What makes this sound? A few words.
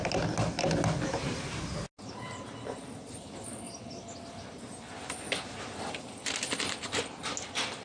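hydraulic jack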